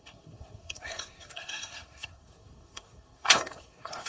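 Clatter of hand tools working on a car's clutch assembly, with one short, sharp knock about three and a half seconds in.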